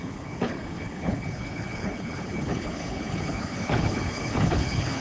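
Steel train wheels squealing against the rail in a steady high tone, with a few sharp clicks, as the steam locomotive runs round its train. The sound grows louder about four seconds in.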